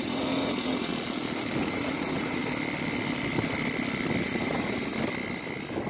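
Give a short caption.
Small Honda four-stroke engine on a motorized bicycle running at a steady speed, with wind and road noise.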